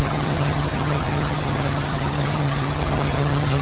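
A vehicle engine running steadily, a low even hum, under a constant rushing hiss.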